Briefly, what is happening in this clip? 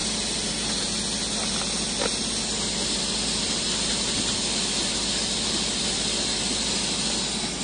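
Loud steady hiss with a low machine hum underneath, from spray foam equipment running.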